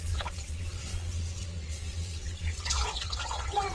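Water splashing and dripping as a wet duck is worked by hand in a steel bowl of water and lifted out of it, with one sharp click right at the start over a steady low rumble.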